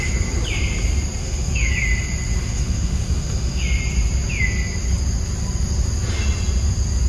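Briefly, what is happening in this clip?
Steady high-pitched insect drone at two pitches.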